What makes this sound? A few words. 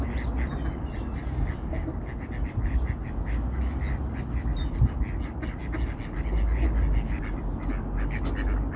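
duck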